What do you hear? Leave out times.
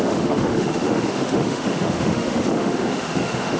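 UH-60 Black Hawk helicopter passing low overhead.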